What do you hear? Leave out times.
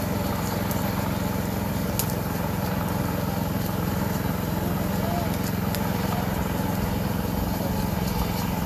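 A small boat's engine running steadily at an even speed.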